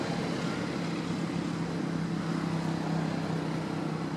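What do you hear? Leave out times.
Steady hum of motor vehicle traffic, swelling and fading several times as vehicles go by.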